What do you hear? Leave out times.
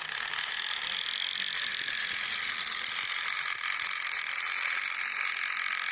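Edo-period tea-serving karakuri doll's wooden gear train running as the doll walks, a steady dense whirring and clicking.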